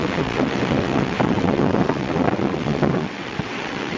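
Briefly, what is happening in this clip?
Ocean surf breaking and washing ashore, with wind buffeting the microphone.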